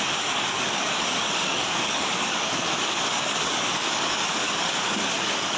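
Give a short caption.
Small waterfall pouring over moss-covered rock, a steady rush of splashing water.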